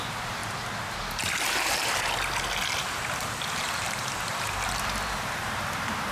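Muddy water poured out of a plastic five-gallon bucket onto dirt and into a small hole, splashing. A loud gush starts about one and a half seconds in, then eases into a steady pouring trickle.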